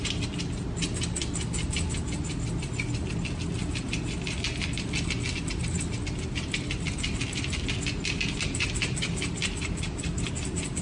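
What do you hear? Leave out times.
Hand pepper grinder being twisted over a dish of cubed sweet potatoes, a long run of dense, fast fine clicks as peppercorns are cracked.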